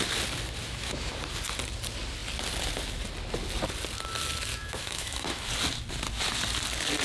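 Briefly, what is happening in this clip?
Bubble wrap crinkling and rustling as it is cut with scissors and pulled open by hand, with many small sharp crackles.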